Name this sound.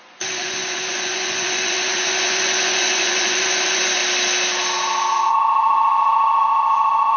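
electric signal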